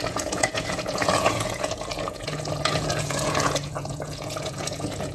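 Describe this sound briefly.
Chicken curry being stirred with a spatula in a clay pot: continuous wet, sloshing stirring sounds, with occasional knocks of the spatula against the pot.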